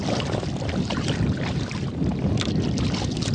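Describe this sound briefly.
Wind rumbling on the microphone over water splashing and lapping around a kayak, with short scattered splashes.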